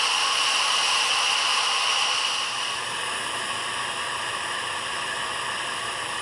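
Fagor Futuro pressure cooker venting steam through its operating valve set to quick release: a steady hiss that eases a little about two and a half seconds in as the pressure falls.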